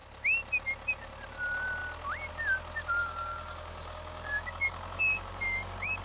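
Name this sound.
tractor engine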